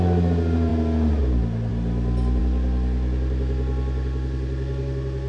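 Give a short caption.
Nissan GT-R's twin-turbo V6 being started: a brief crank.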